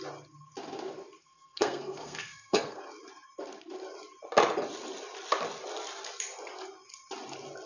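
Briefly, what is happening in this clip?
Wooden spoon stirring jaggery halwa in an aluminium karahi.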